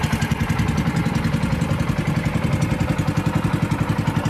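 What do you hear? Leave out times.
A small fishing boat's engine running steadily, with an even, fast pulsing beat.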